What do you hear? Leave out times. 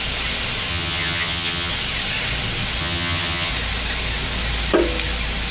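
Mochi rice cakes sizzling as they toast in a nonstick frying pan: a steady hiss, broken by three short sharp ticks.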